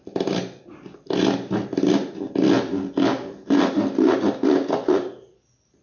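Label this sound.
knife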